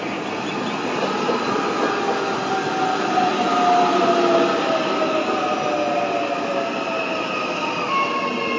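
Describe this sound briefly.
Auckland AM class electric multiple unit moving along the platform.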